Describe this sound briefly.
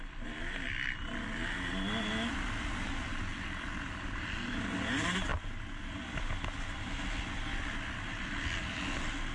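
Motocross bike's engine revving hard, its pitch rising and falling again and again as the rider opens and closes the throttle, heard close up from an onboard action camera.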